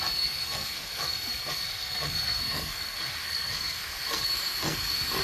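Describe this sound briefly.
Small 0-4-0 saddle-tank steam locomotive working slowly toward the listener.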